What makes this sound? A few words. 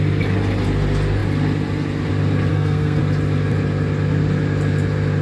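dishwasher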